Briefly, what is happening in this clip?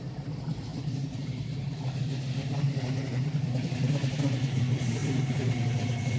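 Iyotetsu 3000-series electric train pulling into the station: a low hum and wheels running on the rails, growing louder as it draws alongside.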